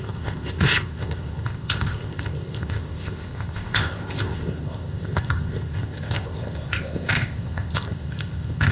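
Close-up chewing and biting of a person eating chicken and rice by hand, with scattered short sharp clicks, the loudest a little after seven seconds in, over a steady low hum.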